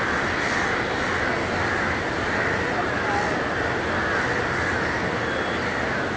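Crows cawing faintly over a steady hum of distant city traffic.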